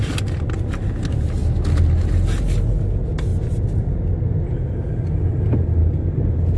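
Steady low rumble inside a car's cabin, with scattered clicks and rustles as a paperback guidebook is picked up and handled.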